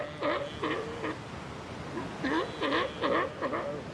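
Galápagos sea lion giving short, pitched calls in two quick runs, about four and then six, each call dipping and rising in pitch.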